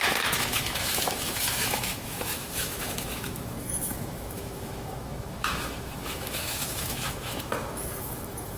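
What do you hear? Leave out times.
Crinkling and rustling of a foil-backed resealable pouch of loose-leaf tea being handled and opened, in irregular bursts with sharp clicks.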